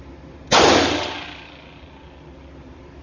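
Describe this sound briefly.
Three .22 LR pistol shots from a KWC airsoft 1911 converted with a GSG .22 LR kit.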